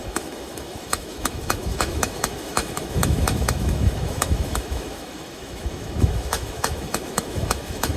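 Rubber flip-flop soles slapping against a bare heel as the foot flexes: a series of sharp slaps at an uneven pace, pausing for about a second and a half a little past the middle.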